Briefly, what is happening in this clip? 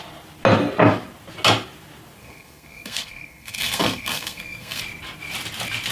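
A knife and spatula knock, scrape and clink against a baking tray and plate as a baked pastry is cut and served.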